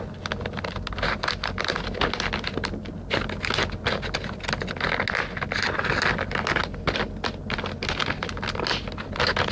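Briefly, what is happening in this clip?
Plastic packaging bag crinkling and rustling in the hands as it is handled and pulled open.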